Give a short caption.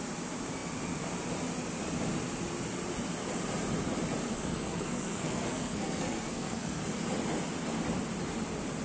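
Seoul Subway Line 9 electric train pulling out of the station and accelerating past, with a steady loud rumble of wheels on rail and running gear.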